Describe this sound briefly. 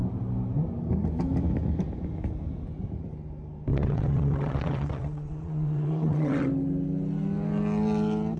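Car engines accelerating hard at highway speed, the pitch climbing in long pulls.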